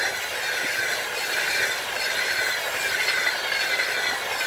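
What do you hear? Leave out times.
An EP20 electric locomotive hauling the Nevsky Express passenger train rushes past at speed, with steady wheel and air noise.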